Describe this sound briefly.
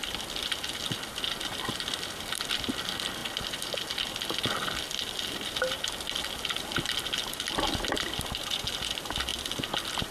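Underwater sound picked up by a camera in its housing.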